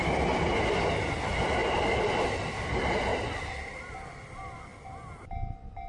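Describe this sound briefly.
Japanese level-crossing warning bell ringing in a steady repeating clang while E235 series Yamanote Line electric trains pass.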